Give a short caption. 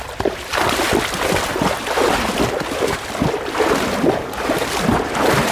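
A flock of black-headed gulls calling, many harsh overlapping calls at once.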